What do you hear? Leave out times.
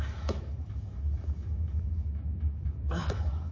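A steady low rumble throughout.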